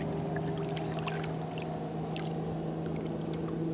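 Water sloshing and splashing beside a boat as a large snook is held by the jaw in the water and revived for release, with small splashes and drips throughout and a stronger splash near the end as the fish kicks. A steady engine hum runs underneath.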